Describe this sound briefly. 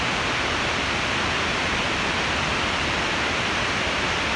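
Steady, even hiss of background noise with no distinct strokes, scrapes or changes; no razor strokes stand out above it.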